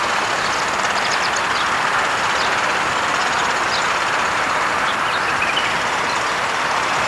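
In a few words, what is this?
silverbill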